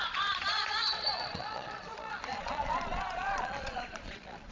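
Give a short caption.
Voices shouting and calling across an outdoor football pitch during play.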